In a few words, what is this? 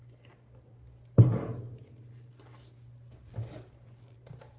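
bottle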